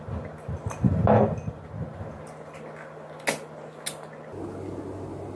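A glass of cola set down on a wooden tray with one short knock about a second in, followed by two faint sharp clicks of lips and mouth as ripe mango is bitten and eaten.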